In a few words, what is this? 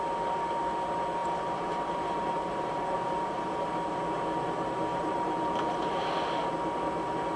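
background noise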